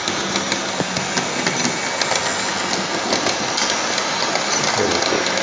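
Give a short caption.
Model train running along layout track: a yellow works train of a small diesel locomotive and wagons, with many small clicks from the wheels over the rails and a steady hum, growing louder as it comes nearer.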